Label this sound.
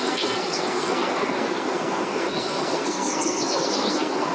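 bird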